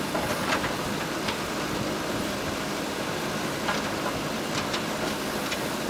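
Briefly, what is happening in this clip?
JCB 3DX backhoe loader's diesel engine running steadily under digging load.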